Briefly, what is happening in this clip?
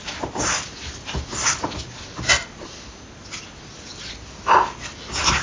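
Fork scraping and clinking against a stainless steel bowl while mixing pancake batter, in irregular strokes.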